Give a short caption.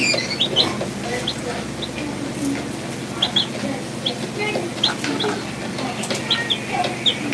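Baby chicks peeping faintly: short, high peeps, often two or three in quick succession, scattered throughout, over a faint steady low hum.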